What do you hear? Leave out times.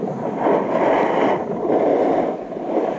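Snowboard sliding and scraping over packed snow, a continuous rasping rush that swells and eases in a few surges.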